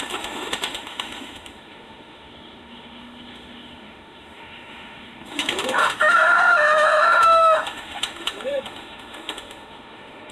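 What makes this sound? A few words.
rooster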